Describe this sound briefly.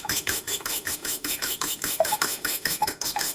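Fork whisking beaten eggs in a stainless steel bowl.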